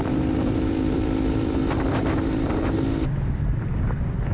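Small motorcycle cruising at a steady speed: a steady engine drone under wind rushing over the helmet-camera microphone. About three seconds in, the engine tone drops out and a duller, gusty wind buffeting takes over.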